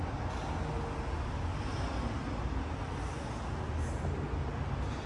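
Steady street traffic noise, mostly a continuous low rumble.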